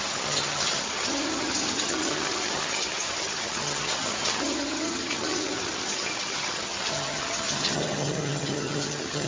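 Heavy typhoon rain pouring steadily onto a garden path and leaves. A low rumble of thunder swells in about seven and a half seconds in.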